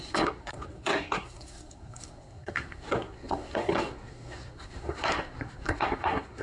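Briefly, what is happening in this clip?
Kitchen handling sounds: a run of knocks and clatters of dishes, utensils and a plastic cutting board.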